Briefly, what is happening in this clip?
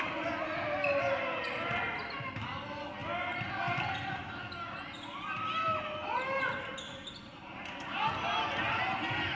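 Basketball being dribbled on a hardwood gym floor during play, with irregular thuds, under players, coaches and spectators calling out.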